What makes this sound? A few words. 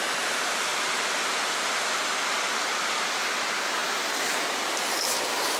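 creek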